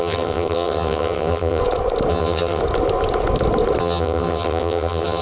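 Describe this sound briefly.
Underwater ambience picked up by a submerged Olympus TG-810 waterproof compact camera: a steady, muffled rushing noise with a thin steady tone and scattered small clicks.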